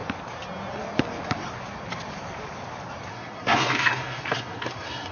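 Pickup basketball on an outdoor concrete court: scattered knocks of the ball and shoes on the court, with a louder bang a little under three and a half seconds in and a voice near the end.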